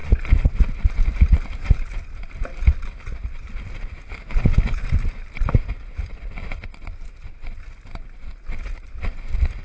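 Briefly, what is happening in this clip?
Downhill mountain bike riding fast over a rocky dirt trail, heard from on the bike: a steady rush of wind and tyre noise broken by constant knocks and rattles as the suspension and frame take the bumps, with a few harder thuds.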